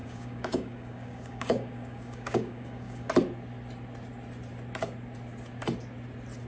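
Tarot cards dealt one at a time onto a wooden table, each landing with a short sharp snap, about one a second, over a steady low hum.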